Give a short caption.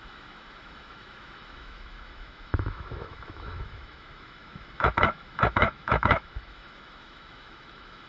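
Steady rush of a small waterfall spilling from a culvert into a creek.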